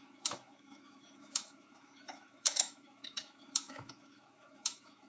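Electric Shepherd ESM 200 electric fence energizer clicking as it fires its pulses, a sharp click about once a second, each click a high-voltage pulse going out to the fence terminal. A faint steady hum lies underneath.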